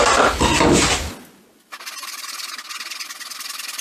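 Knocks and rubs as a handsaw and a wooden fence-picket board are picked up and set on a workbench. After a short gap comes a faint, even rasp of the handsaw beginning to cut across the board.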